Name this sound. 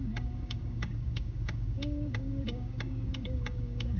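turn signal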